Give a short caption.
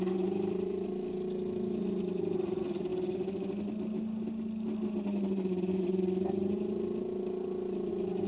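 3D printer's stepper motors humming as the print head traces its path while printing pewter, two steady tones that drift slowly up and down in pitch.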